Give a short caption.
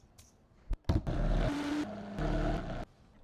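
A run of short kitchen food-preparation sounds: sharp taps and clicks of utensils and tins.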